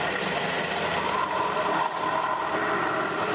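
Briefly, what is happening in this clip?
Bandsaw running and cutting lengthwise through a used plastic refrigerator water filter cartridge: a loud, steady sawing noise.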